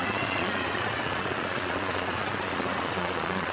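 Shallow river water rushing over rocks: a steady, even hiss.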